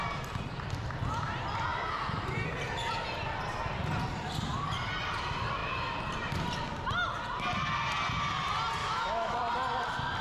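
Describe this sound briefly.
Indoor volleyball play in a large hall: players calling out and shouting, sharp ball hits, and shoes squeaking on the court.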